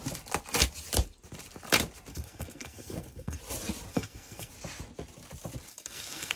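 A cardboard box wrapped in plastic film and packing tape being handled and opened: a run of irregular knocks and taps of cardboard, with crinkling plastic and a stretch of steady hiss from about five seconds in.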